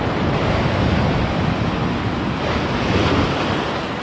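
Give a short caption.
Sea surf washing against a rocky shore, with wind on the microphone.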